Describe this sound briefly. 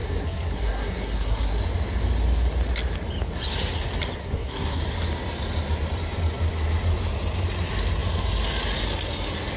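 Redcat Gen8 V2 scale RC crawler driving over thin ice and shallow water, its motor and gears whirring under a steady low wind rumble on the microphone, with a few sharp clicks.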